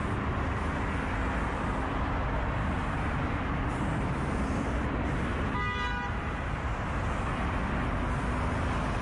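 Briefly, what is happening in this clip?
Steady road traffic noise.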